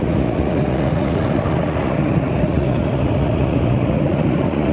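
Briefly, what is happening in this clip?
Laserwash car wash blower dryer running, heard from inside the car: a loud, steady rush of air with a steady whine over it. The owner says the dryer needs work, as it barely dried the car.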